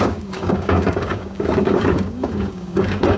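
Irregular knocks and rustling from a phone being handled while its holder walks, over a steady low hum.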